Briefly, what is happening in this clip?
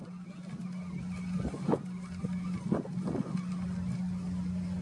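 Wind buffeting the microphone.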